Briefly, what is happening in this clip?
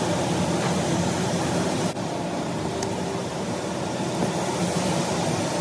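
A steady mechanical whirring hum.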